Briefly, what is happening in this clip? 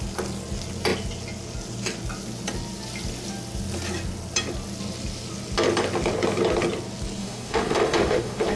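Chorizo criollo frying in hot oil in a metal sauté pan, sizzling steadily while a long metal spoon stirs it and clicks against the pan.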